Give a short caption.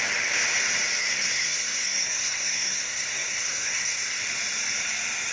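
Major League Pyro's Maximum Overdrive ground fountain firework burning.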